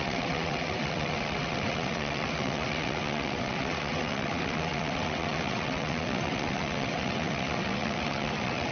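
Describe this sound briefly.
Band sawmill running steadily as its blade saws lengthwise through a large trembesi (rain tree) log, a constant machine hum under an even sawing noise.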